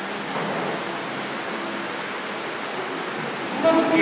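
Steady hiss of background noise between spoken phrases, with no distinct sound event.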